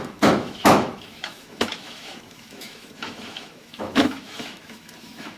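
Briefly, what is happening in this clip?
Sewer inspection camera on its push cable being fed quickly down a drain pipe, giving a run of sharp knocks and clacks.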